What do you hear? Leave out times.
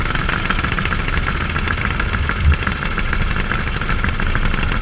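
Small go-kart engine idling steadily, with a few brief low thumps.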